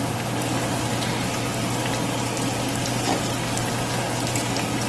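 Eggs and minced chicken cooking in butter in a cast-iron skillet, sizzling and bubbling steadily with a fine crackle. A low steady hum runs underneath.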